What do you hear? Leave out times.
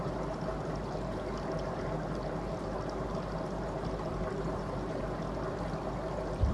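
Aquarium water circulation running steadily: a constant trickling, pouring water sound over a low steady hum.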